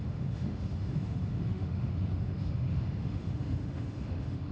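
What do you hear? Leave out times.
Freight train autorack cars rolling past: a steady low rumble of steel wheels on rail.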